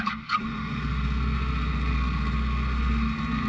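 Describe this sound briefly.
A few faint clicks.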